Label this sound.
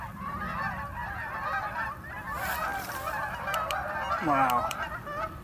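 geese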